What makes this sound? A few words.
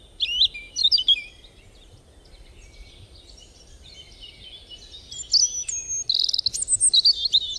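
lovebird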